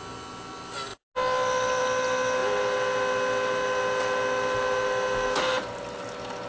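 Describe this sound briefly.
Melitta Cafina XT4 coffee machine running its milk-system rinse cycle.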